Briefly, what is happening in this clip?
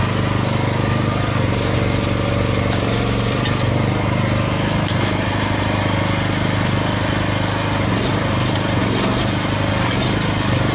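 Mini excavator's small engine running steadily while its bucket digs into soil.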